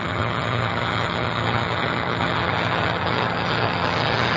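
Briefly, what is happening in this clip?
International Harvester 956 XL tractor's six-cylinder diesel working at a steady engine speed while pulling a stubble cultivator. It grows steadily louder as the tractor approaches.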